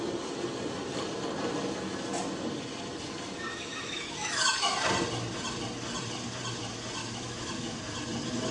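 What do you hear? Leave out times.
Cello bowed live and run through computer effect layers, making a dense, noisy, continuous texture of processed cello sound.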